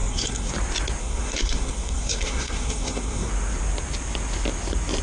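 Scattered light scrapes, clicks and rustles as a tarp stake is worked against rocky ground it won't go into, with one sharper click about one and a half seconds in.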